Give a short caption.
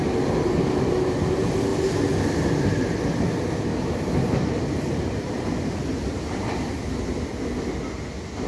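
Meitetsu electric train, a 3100-series and 3500-series six-car set, pulling out of the platform.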